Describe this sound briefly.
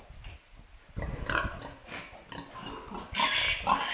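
Piglet squealing while held for its iron injection, with scattered short noises early on.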